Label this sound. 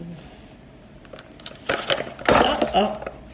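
plastic packaging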